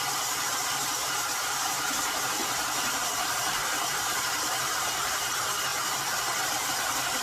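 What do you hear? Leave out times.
Steady mechanical hum of a running machine.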